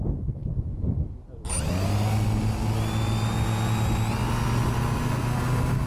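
Wind buffeting the microphone, then about a second and a half in the TBS Discovery quadcopter's brushless motors spin up together and settle into a steady whine with the propellers turning, the craft still on the ground.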